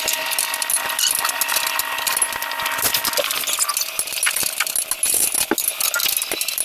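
Hand tools and small metal parts clinking and clicking irregularly as work goes on under the engine, in quick short taps with no steady rhythm.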